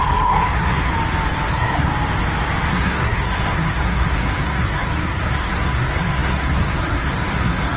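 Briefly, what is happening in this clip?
Commercial front-loading washing machine in its spin.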